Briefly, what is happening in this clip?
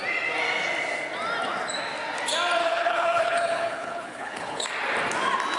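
Basketball game sounds in a large gym: the ball bouncing on the hardwood court among frequent short knocks, with players, coaches and spectators shouting and calling out, echoing in the hall.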